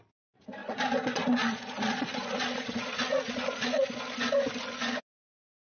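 Water gushing from a miniature hand pump's spout into a small metal bucket, starting after a short click and cutting off suddenly about a second before the end.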